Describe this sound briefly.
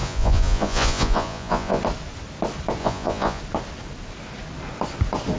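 Chalk on a blackboard during writing: an irregular run of short, sharp taps and clicks as the chalk strikes and drags across the slate.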